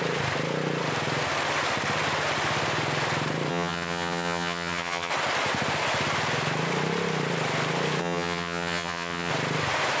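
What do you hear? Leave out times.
A Kawasaki dirt bike's engine running and revving unevenly as the bike is worked through the water, over the steady rush of a rocky stream.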